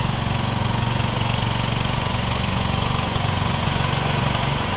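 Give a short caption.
A 1999 MTD Yard Machines riding mower's 1994 12.5 hp Briggs & Stratton engine running steadily while mowing.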